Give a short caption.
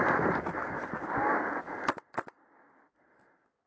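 Loud muffled rustling of a paintball player moving in a bunker.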